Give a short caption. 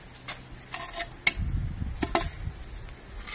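Scattered light metallic clinks and clicks from a rusty metal mesh cage being handled, with a few dull low knocks.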